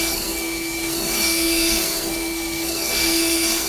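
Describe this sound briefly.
NC-UV0406 UV flatbed printer running a print.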